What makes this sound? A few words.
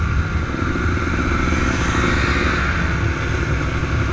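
dirt bike engine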